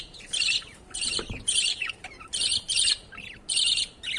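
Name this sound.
budgerigar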